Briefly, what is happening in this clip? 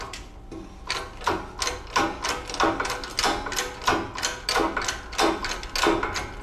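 Hydraulic bottle-jack shop press being hand-pumped.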